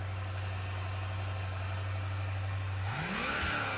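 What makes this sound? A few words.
boat engine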